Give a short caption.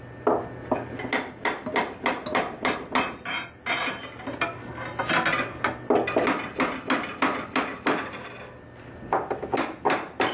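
A hammer striking a copper pipe brace over and over, driving it tight between the floor joists.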